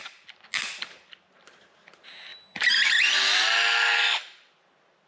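DeWalt 8-volt gyroscopic cordless screwdriver's motor running for about a second and a half, a whine that rises slightly as it starts, then holds steady, with a short click about a second before it.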